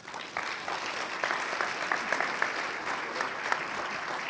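Audience applauding, a dense patter of clapping that builds within the first half second and then holds steady.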